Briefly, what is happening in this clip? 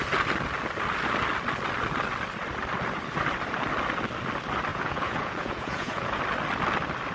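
Steady rush of wind on the microphone, with road noise from a motorcycle riding at speed.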